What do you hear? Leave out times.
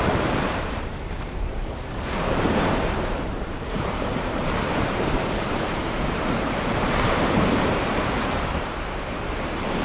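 Small waves breaking and washing up a sandy beach.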